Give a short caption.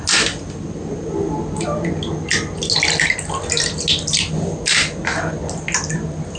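Water splashing and dripping as hands rinse milkfish steaks in a plastic tub of water. It comes as scattered short splashes.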